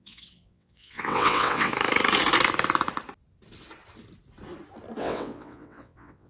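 Red liquid squeezed out of a balloon into a bowl of slime, ending in a loud, rapid sputtering squirt lasting about two seconds. After that come quieter rubbing and rustling as hands handle filled rubber balloons.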